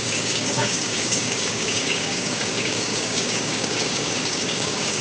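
Wooden rolling pin rolling out samosa dough on a granite counter: a quiet steady rubbing hiss with a few small sharp clicks now and then.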